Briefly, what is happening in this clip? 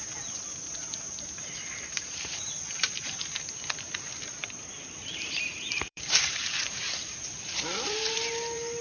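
Steady high-pitched insect chorus with a few faint clicks and rustles.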